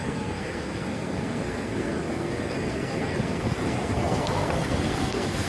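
Steady outdoor background noise with some wind on the microphone, and a faint, high-pitched chirp repeating evenly about four times a second. A single light click comes about four and a half seconds in.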